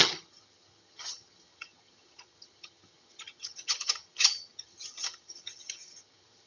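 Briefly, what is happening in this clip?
Clicks and taps of 3D-printed PLA paddle-wheel parts being handled and pushed together.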